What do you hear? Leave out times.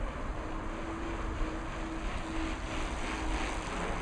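Distant motor drone holding one steady pitch, over wind rumbling on the microphone.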